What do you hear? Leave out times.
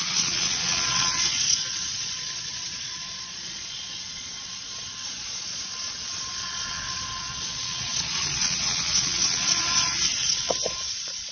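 An N-scale model of a JR West 225 series 100 subseries eight-car train running around a track loop: a steady motor whine and rattling hiss of wheels on the rails.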